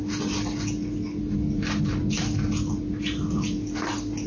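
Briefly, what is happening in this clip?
Mukbang eating sounds: chewing and scattered small clicks of a fork and foam takeaway containers over a steady low hum.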